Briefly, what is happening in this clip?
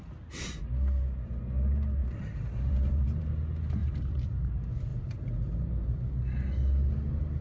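Car engine and tyre rumble heard from inside the cabin while driving.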